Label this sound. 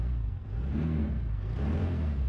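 scooter engine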